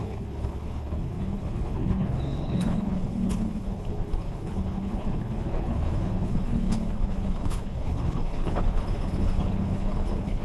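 City bus's diesel engine heard from inside the cabin as the bus gets under way and accelerates, its pitch rising and dropping several times, with scattered clicks and rattles.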